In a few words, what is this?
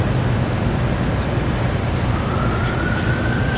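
ambience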